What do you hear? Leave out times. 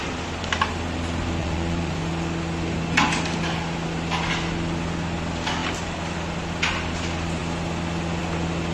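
Carrom striker and wooden carrom coins clicking sharply against each other and the board, in about eight separate shots and taps.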